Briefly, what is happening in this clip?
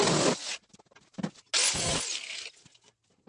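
Electric drill spinning a cylindrical abrasive attachment against the sealant, paint and rusty steel along the lower edge of a car door, stripping it to bare metal.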